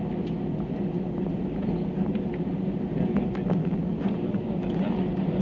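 Airbus A320-214's CFM56 jet engines at taxi power heard from inside the cabin: a steady low drone with a couple of held tones, with occasional faint clicks and rattles over it as the aircraft rolls along the taxiway.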